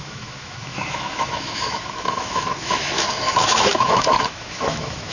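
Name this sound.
brake spring tool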